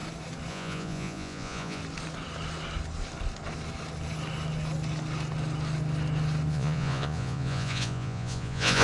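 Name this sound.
engine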